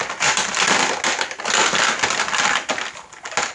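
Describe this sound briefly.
Small clear plastic drill-storage containers clicking and clattering against each other and against a clear plastic storage case as they are picked up and set into its slots, in spells of rapid clicks with brief pauses.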